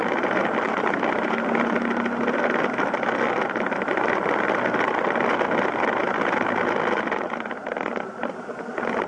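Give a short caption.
Yamaha Fazer YS250 single-cylinder four-stroke engine running under way, heard from the handlebars together with a steady rush of road and wind noise.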